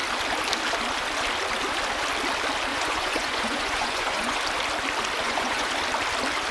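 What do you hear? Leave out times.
Shallow, rocky creek rippling steadily over stones in a riffle.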